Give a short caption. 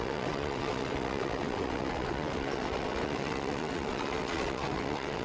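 New York City subway train running through the station, with wheels clacking over rail joints now and then.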